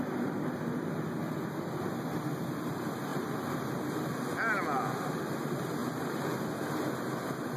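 Steady rushing noise of a catamaran under way on open water: water along the hulls and wind on the microphone. About four and a half seconds in there is one short pitched sound that slides down in pitch.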